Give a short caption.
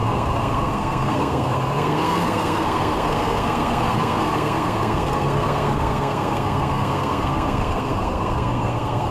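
Polaris Indy 440 snowmobile's two-stroke twin engine running loud and steady while riding, its pitch rising and falling several times as the throttle is worked.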